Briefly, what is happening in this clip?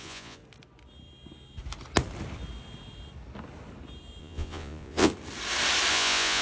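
Fireworks going off.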